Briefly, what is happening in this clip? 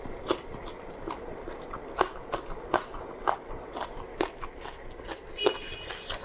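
Close-up mouth sounds of eating: wet smacking, sucking and chewing clicks as sauce-covered food is eaten.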